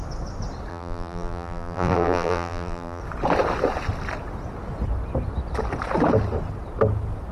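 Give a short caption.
Hooked pike thrashing at the water's surface beside the boat: a few splashes.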